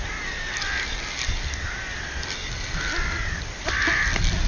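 Birds calling over and over in short, rough calls, about one a second, with a low, gusty rumble of wind on the microphone underneath.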